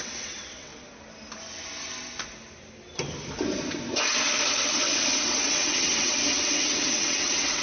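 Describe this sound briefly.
Scattered knocks and clicks.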